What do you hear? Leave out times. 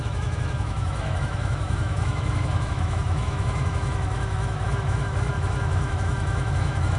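Supercharged 416-cubic-inch LT-1 V8 of a 2019 Yenko/SC Stage II Camaro idling steadily after a cold start, with a deep rumble.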